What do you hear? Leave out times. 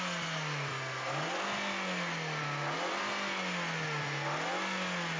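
Volkswagen Polo's petrol engine revved by foot on the accelerator pedal.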